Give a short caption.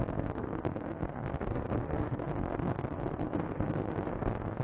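Rough water and breaking surf.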